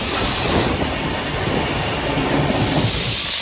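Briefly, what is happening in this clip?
Victorian Railways R-class steam locomotive R766.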